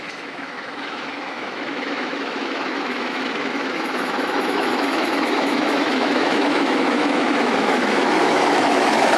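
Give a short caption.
LMS Princess Coronation class steam locomotive 46233 'Duchess of Sutherland' and its coaches passing through at speed on the main line. The sound swells as the train approaches, stays loud as the coaches go by.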